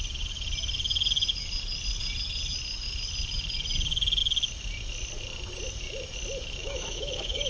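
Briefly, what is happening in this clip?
Night insects, crickets or bush-crickets, chirping in steady repeating pulsed trains.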